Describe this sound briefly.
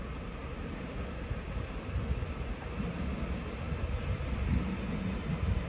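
TransPennine Express Class 397 electric multiple unit approaching the platform, its low rumble growing steadily louder, with a faint steady whine above it.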